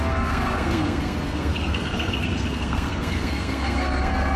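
An animal gives two long, drawn-out calls that rise and then fall in pitch, one at the start and one near the end. Between them comes a brief fast high trill, over a steady low rumble.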